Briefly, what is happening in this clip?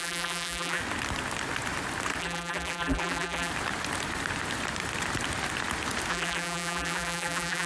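Torrential rain falling on a flooded road: a steady hiss thick with the ticks of individual drops.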